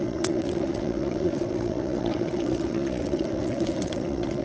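A small boat's engine running steadily, with a few faint clicks over it.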